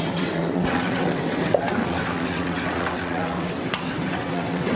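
Hot oil sizzling steadily in a large iron kadai as curry leaves fry, with a ladle stirring and two light metal clicks against the pan.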